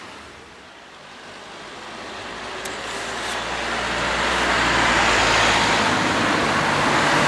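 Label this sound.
vehicle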